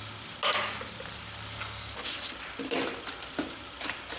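Battery box tie-down strap being tightened over a plastic battery box lid: a sharp click a little over half a second in, then softer clicks and knocks around three seconds in.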